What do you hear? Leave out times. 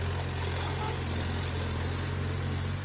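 Bulldozer's diesel engine running steadily with a low drone, growing louder and easing off several times.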